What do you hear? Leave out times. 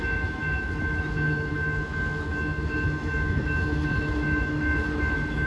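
Freight train cars rolling steadily past at a grade crossing: a continuous rumble and clatter of wheels on rail, with a steady high ringing tone over it.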